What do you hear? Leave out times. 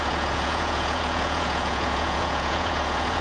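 Heavy-haul truck's diesel engine running steadily at low speed, heard from inside the cab: a constant low drone with slight shifts in pitch.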